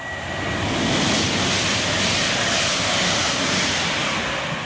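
Grand Central Class 180 diesel multiple unit running through the station at speed without stopping: a loud rush of wheel, rail and air noise with a low rumble, building in the first second, holding steady, then falling away near the end.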